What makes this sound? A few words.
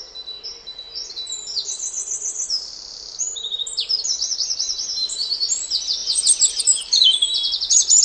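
songbird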